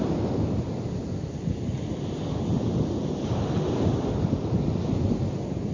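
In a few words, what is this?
ocean waves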